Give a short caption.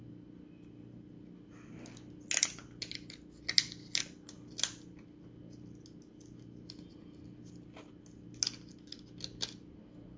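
Thin clear plastic protective film crackling and snapping as it is handled and its backing peeled off: clusters of short sharp crackles.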